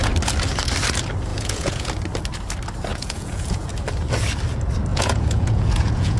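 Carry-out bag rustling and crinkling as it is grabbed by its handles and lifted, with scattered clicks and knocks of handling.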